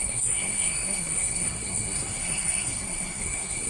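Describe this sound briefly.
Steady high-pitched insect trilling.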